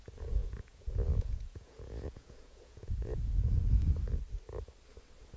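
Low, uneven rumbling and rubbing on a head-worn microphone as the wearer rolls her shoulders in a fleece jacket, swelling longest a little past the middle.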